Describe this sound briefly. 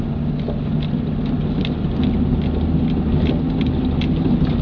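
A 4x4's engine running steadily under load as it climbs a dry dirt trail, heard from inside the cab. Tyres crackle and knock over stones and twigs.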